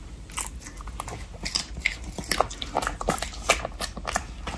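A Bichon Frise dog chewing a piece of crunchy food: a series of faint, irregular crunches, several a second.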